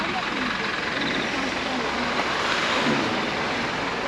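Steady outdoor background noise with faint voices in it; a low rumble swells slightly around the middle.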